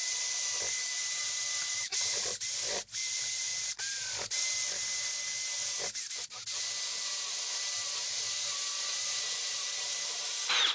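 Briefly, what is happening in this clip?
Milwaukee drill spinning a rubber eraser wheel against a truck's painted body panel, rubbing off badge adhesive: a steady whine with a hiss, dipping briefly a few times.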